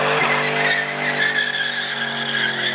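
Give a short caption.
A car doing a burnout: the engine revs hard, rising and falling, while the spinning rear tyres squeal against the pavement in a long steady screech. The sound comes in three takes, broken by two short gaps.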